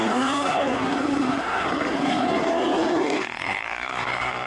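Kawasaki KX100 two-stroke dirt-bike engine under way, revving hard: its pitch climbs steeply at the start, holds, climbs again about three seconds in, then drops off sharply as the throttle is rolled off.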